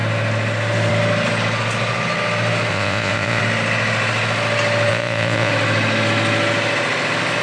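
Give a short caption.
A boat engine running steadily, heard inside a sailboat's cabin as an even, low hum that does not change.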